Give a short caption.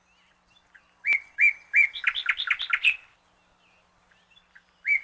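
A songbird singing.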